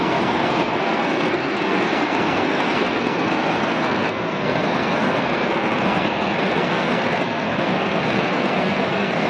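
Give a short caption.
Loud, steady rush of a swollen, muddy river pouring through rapids and over boulders.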